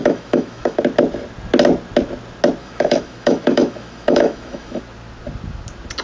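A run of sharp, irregular knocks and taps close to the microphone, about three a second, thinning to a few faint ones after about four and a half seconds.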